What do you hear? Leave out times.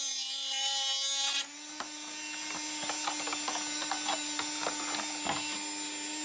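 Rotary tool on a flexible shaft running with a steady high whine.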